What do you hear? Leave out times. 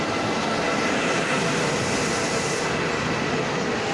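Express passenger train hauled by a Siemens Vectron electric locomotive pulling into the platform.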